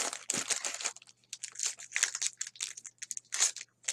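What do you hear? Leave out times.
Foil wrappers of Panini Elite Extra Edition trading-card packs being torn open and crinkled by hand, in repeated bursts of crackling with short pauses between.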